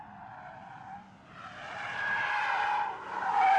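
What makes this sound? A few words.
car tyres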